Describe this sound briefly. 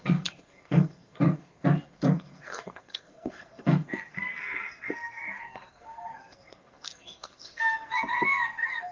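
Close-miked eating by hand.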